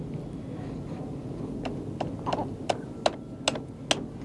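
Keys being pressed on a push-button landline telephone as a number is dialled: about seven short, sharp clicks, a little under three a second, starting about two seconds in.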